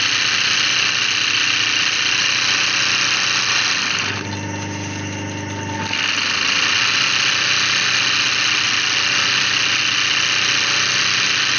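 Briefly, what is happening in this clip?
Sewing-type embroidery machine running steadily at speed as it stitches through fabric held in a hoop.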